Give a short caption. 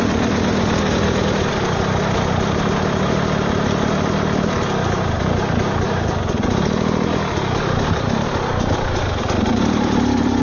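Enduro dirt bike engines running at low speed over rough ground, the revs rising and falling with the throttle.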